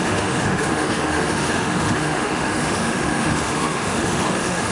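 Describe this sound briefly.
CTM40C rebar threading machine running, its chaser die head cutting a parallel thread onto a steel rebar: a loud, steady mechanical grinding with a constant whine.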